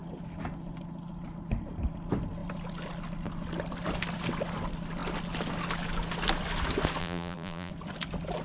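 A large hooked Lahontan cutthroat trout splashing and thrashing at the surface beside the boat as it is netted, the splashing building from about two seconds in and easing near the end. Under it, the steady hum of the boat's outboard motor runs throughout.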